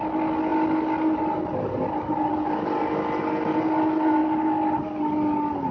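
Race car engine at speed, heard from inside the cockpit, holding a steady high note over road and wind noise. About six seconds in the pitch dips briefly, then picks straight back up as the driver gets back on the throttle.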